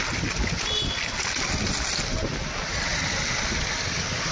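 Wind buffeting the microphone on a moving bicycle, with the rumble of road traffic behind it.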